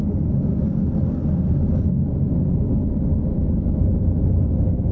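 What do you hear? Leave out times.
Rail-replacement coach heard from inside the cabin while driving.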